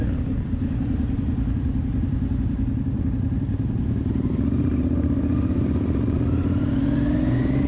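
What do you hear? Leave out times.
A group of motorcycles riding past with their engines running together in a steady drone.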